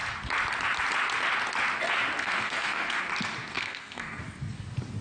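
Audience applauding, swelling about half a second in and dying away near the end.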